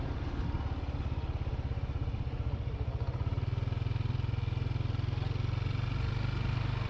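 A small motor vehicle's engine running steadily with a fast low throb, getting louder about three and a half seconds in.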